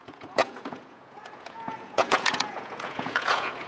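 Paintball markers firing: a single sharp pop about half a second in, then a quick burst of five or six shots a little after two seconds in.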